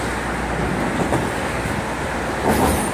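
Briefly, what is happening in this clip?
Steady road traffic noise on a bridge.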